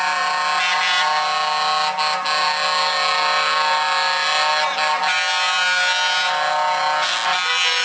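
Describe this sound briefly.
Vehicle horns, air horns among them, blaring together in long overlapping blasts from a passing convoy of vans and trucks.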